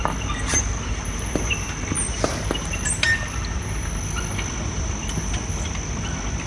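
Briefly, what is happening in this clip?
Bottle-labelling machine's conveyor running with a steady hum and a constant high whine.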